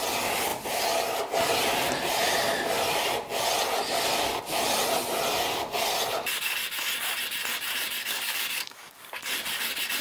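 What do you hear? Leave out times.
Back of a steel wood chisel rubbed in repeated back-and-forth strokes on wet 1000-grit sandpaper, a steady scraping as the back is lapped flat.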